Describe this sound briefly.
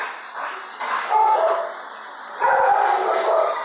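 A dog barking: about nine loud barks and short bark bouts, starting suddenly and spaced irregularly, with quieter gaps between them.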